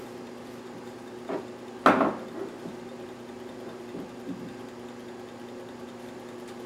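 Objects handled on a wooden tabletop: one sharp knock about one and a half seconds in, just after a lighter click, and a few faint clicks near the end, over a steady low hum.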